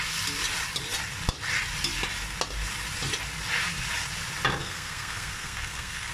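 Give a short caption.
Beef, onion and garlic sizzling in a wok while a plastic spatula stirs and scrapes them.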